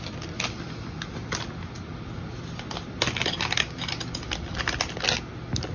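Scattered light clicks and taps of small plastic kit parts being handled on a desk, bunched more thickly about three and five seconds in.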